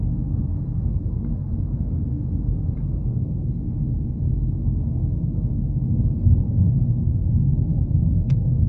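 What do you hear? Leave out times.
Opel Zafira's engine and road noise heard inside the cabin while driving slowly, a steady low rumble.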